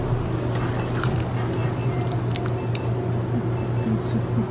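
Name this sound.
electrical hum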